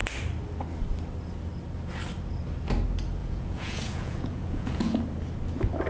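Room tone with a steady low electrical hum, broken by scattered light clicks, knocks and brief rustling swishes.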